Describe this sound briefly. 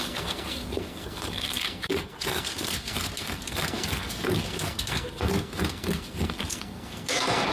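A kitchen knife cutting and scoring the flesh of a halved pineapple on a cutting board, with many quick clicks and taps of the blade on the board and juicy scraping as the chunks are cut loose.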